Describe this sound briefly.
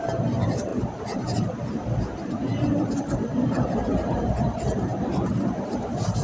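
Ballpoint pen writing on a lined paper notebook page: faint scratching of the pen strokes, with light ticks as the tip lifts and touches down between letters.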